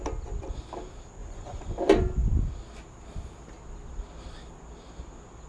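Sheet-metal electrical parts being handled: a few light clicks and knocks, then one loud clank with a brief ring about one and a half seconds in. Insects chirp steadily in the background.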